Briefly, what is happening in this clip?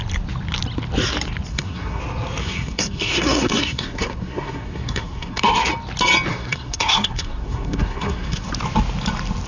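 People eating at close range: wet chewing and slurping, with scattered short clicks and smacks throughout.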